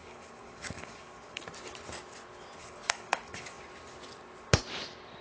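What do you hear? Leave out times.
Sharp clicks and lighter taps of square plastic tiles being snapped onto and pulled off a mounting plate by hand.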